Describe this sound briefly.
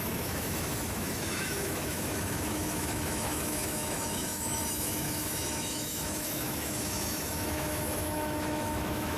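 Freight train's loaded flatcars and centerbeam lumber cars rolling past at close range, a steady loud rumble and clatter of steel wheels on rail.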